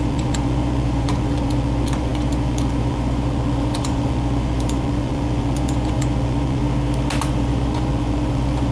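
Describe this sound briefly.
Scattered computer keyboard and mouse clicks over a steady low hum.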